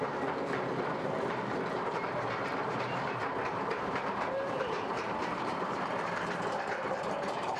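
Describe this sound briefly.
Roller coaster train climbing a chain lift hill, with the lift chain and anti-rollback dogs giving a steady clattering.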